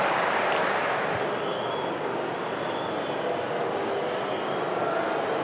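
Steady hubbub of a large football stadium crowd, easing a little in the middle and building slightly again toward the end.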